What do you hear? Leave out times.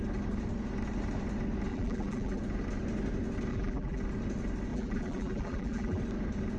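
Soviet-era passenger train running along the line, heard from inside the carriage: a steady rumble and hum of the train in motion.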